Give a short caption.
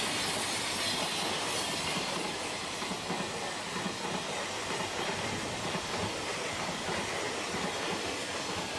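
Freight train hauled by an EF210 electric locomotive passing close by, its container wagons' steel wheels rumbling and clacking over the rails.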